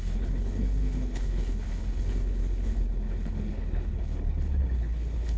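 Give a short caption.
Street traffic: car engines running and passing over a steady low rumble.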